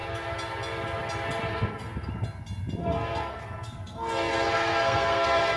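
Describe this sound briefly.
Diesel freight locomotive's multi-chime horn sounding a chord in three blasts.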